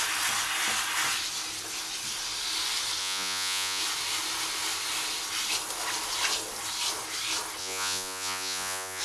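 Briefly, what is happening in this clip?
Water spraying from a handheld shower head onto a wet cat's fur.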